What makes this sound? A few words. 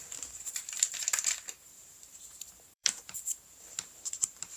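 rustling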